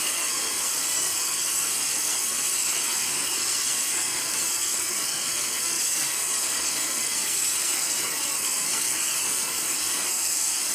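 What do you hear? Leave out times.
Mi-8 helicopter's turbine running on the ground with a loud, steady jet-like hiss and whine, the main rotor not yet turning.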